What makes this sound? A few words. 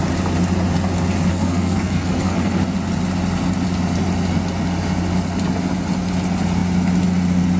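excavator engine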